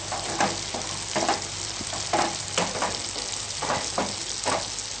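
Onions and spice masala frying in oil in a nonstick kadhai, sizzling steadily, while a spatula stirs and scrapes through them in repeated strokes about twice a second.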